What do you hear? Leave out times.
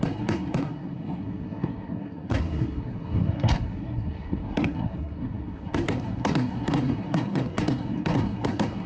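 Professional aerial firework shells bursting in rapid volleys of sharp bangs, with a low rumble carrying on between the reports.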